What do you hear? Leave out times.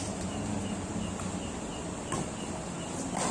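Badminton rackets striking a shuttlecock in a rally.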